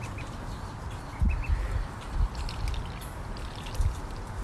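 Soft, steady trickle of running water, with a few faint short chirps early on and a couple of brief low bumps.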